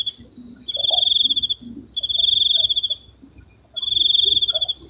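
A night insect trilling high and fast in bouts of about a second each, with short gaps between, four bouts in all.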